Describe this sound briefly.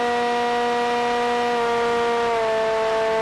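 Multiplex Shark RC plane's electric motor and propeller whining steadily in flight, picked up close by the onboard camera along with wind rush.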